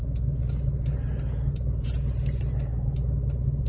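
Car running, heard from inside the cabin: a steady low rumble.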